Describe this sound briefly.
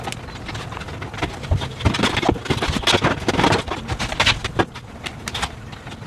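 Irregular clicks, taps and knocks of a plastic roof-vent trim frame being handled and pushed into place around a ceiling vent opening, over a low steady hum.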